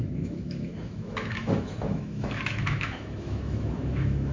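Plastic Lego bricks clicking and rattling as pieces are handled and pressed together, a cluster of clicks in the middle, over a steady low hum.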